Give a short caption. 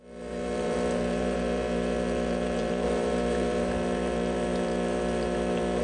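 De'Longhi Dinamica super-automatic espresso machine brewing coffee over ice.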